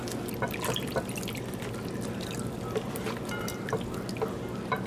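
Ceviche of shrimp, fish and onion in lime juice being tipped from a pot and scooped by gloved hands into a cut-glass bowl: juice dripping and pouring, with scattered light clicks.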